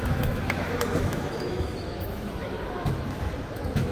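A basketball bouncing on a hardwood gym floor, a few sharp thuds, most in the first second and one near three seconds in, over the chatter of voices.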